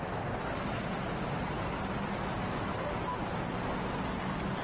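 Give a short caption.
Steady road traffic noise.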